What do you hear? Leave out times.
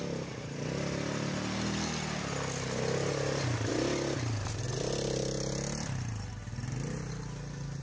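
Quad bike (ATV) engine revving and accelerating on a dirt track.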